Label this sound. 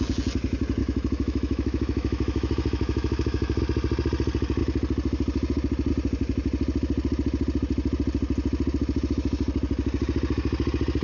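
motorcycle engine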